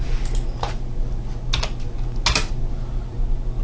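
About four separate keystrokes on a computer keyboard, spread over the first three seconds, over a low steady hum.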